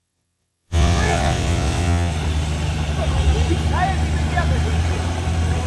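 Mitsubishi Pajero SUV's engine running steadily with a low hum as it wades through deep river water, starting about half a second in. Short shouts from onlookers rise over it twice.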